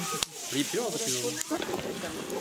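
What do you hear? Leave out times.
Diced bacon sizzling in a pot over a wood fire as it is stirred with wooden spoons.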